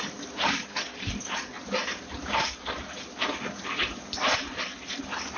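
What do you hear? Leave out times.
Ryobi 3200CD offset press running.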